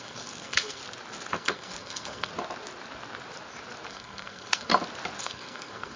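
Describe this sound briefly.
Kitchen scissors snipping and a knife knocking on a wooden cutting board while braised pork trotter (jokbal) is cut up.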